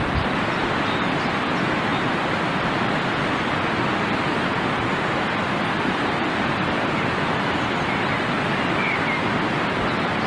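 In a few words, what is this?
river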